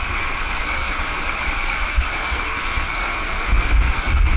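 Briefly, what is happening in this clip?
Small waterfall in a rocky stream rushing steadily, with irregular low buffeting on the microphone.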